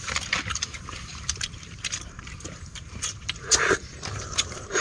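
People eating with their hands: scattered soft clicks of chewing, lip smacks and slurping, with a couple of brief louder mouth sounds near the end.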